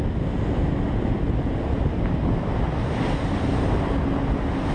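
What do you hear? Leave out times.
Patrol boat running at high speed.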